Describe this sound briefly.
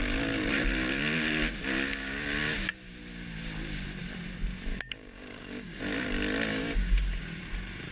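Suzuki motocross bike's engine heard on board at full practice pace, revving up and down repeatedly as the throttle is worked.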